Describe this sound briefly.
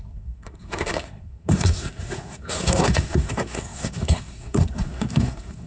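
Bubble wrap and plastic packaging crinkling and rustling as it is handled and pulled away during unpacking, with irregular scrapes and small knocks.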